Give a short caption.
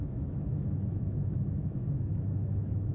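Steady low rumble with an underlying hum inside the passenger cabin of a Japanese maglev train running at about 300 km/h and gaining speed.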